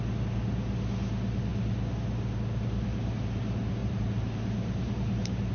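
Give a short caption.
A boat's engine running steadily, heard from on board: a deep, even drone with a wash of noise over it.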